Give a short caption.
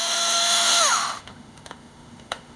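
Power screwdriver backing out the small terminal screws of a wall light switch to free its two wires.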